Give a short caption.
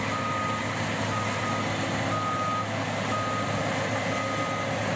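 A combine harvester's engine runs steadily.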